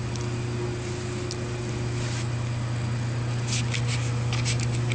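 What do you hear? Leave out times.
Towels and fabric rustling close to the microphone.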